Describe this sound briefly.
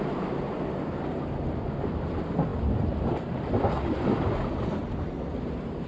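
Small waves washing and splashing against jetty rocks, with wind buffeting the microphone, and a passing motorboat's engine running underneath.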